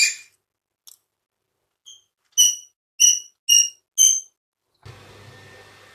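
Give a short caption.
A small bird chirping.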